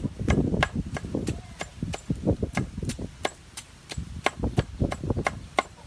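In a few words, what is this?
knife chopping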